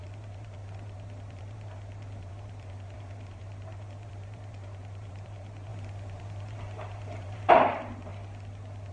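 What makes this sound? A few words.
room tone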